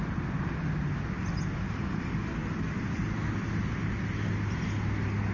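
Outdoor park ambience: a steady low hum with a few faint, brief bird chirps, about one, two and a half and four and a half seconds in.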